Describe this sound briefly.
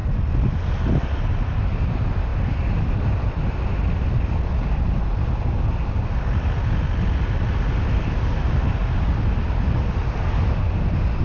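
Steady, heavy wind rumble on an action camera's microphone mounted outside a moving Chevrolet Tavera, over the car's engine and tyre noise on a wet road.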